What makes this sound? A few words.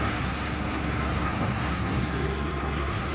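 thresher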